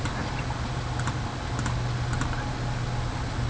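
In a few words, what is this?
computer mouse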